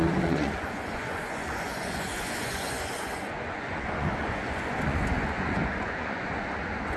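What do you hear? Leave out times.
Outdoor street ambience on a road closed to cars.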